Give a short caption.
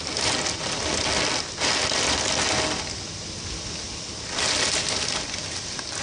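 Heavy wind-driven rain in a severe thunderstorm, the downpour swelling in gusts: three surges.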